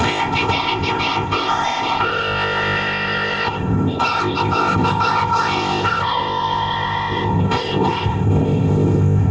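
Lorry air horns blasting in a sequence of notes: a few quick stuttering toots, then long held blasts of several tones together that step up and down in pitch from note to note, like a tune. They stop about 7.5 seconds in.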